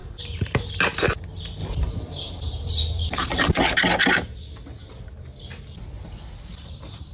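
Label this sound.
bird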